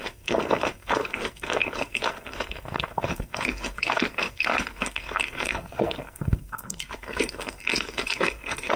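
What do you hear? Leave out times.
Close-miked chewing of a mouthful of crunchy fried food, with many small crunches.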